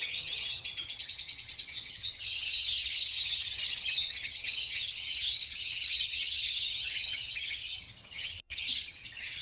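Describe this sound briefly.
Many lovebirds chattering and chirping together, a dense, continuous shrill chatter.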